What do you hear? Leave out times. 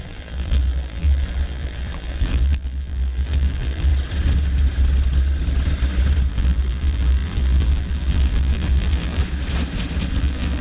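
UH-60 Black Hawk helicopter hovering low, its main rotor and turbine engines running steadily.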